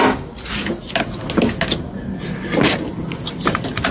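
Hands rustling and clicking among a washing machine's wiring harness and plastic connectors: scattered small clicks with one sharp click a little under three seconds in, after a brief noisy burst at the start.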